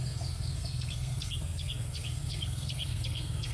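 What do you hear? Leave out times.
Outdoor ambience.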